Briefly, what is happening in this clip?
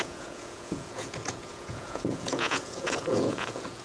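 Nylon tie-down straps being pulled, twisted and fed through a cam buckle against a canoe's hull: irregular scrapes, rustles and sharp clicks and knocks. A faint steady hum runs underneath.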